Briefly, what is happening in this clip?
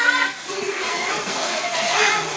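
Children's voices, high-pitched calls and chatter, at a swimming pool, with water sloshing as the children move about.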